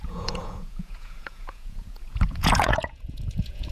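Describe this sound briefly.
Underwater water noise against a diving camera's housing.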